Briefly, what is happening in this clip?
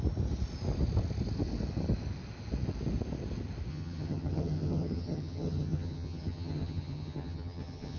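Wind buffeting the microphone: a loud, uneven low rumble that swells and eases, with a faint high tone gliding up and back down several times.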